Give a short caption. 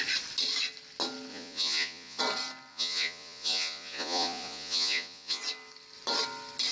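Spatula stirring and scraping in a pan of frying gravy base, in repeated strokes over a steady sizzle. The metal pan rings briefly after several of the strokes.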